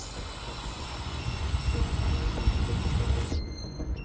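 A loud, steady rushing hiss with a high whine on top, cutting in just after the start and stopping abruptly about three and a half seconds later.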